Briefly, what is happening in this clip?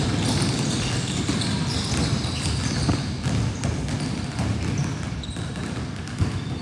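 Many basketballs dribbled at once on a hardwood gym floor.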